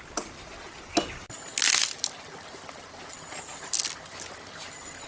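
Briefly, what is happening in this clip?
Knife and meat cleaver cutting raw lamb ribs on a stone.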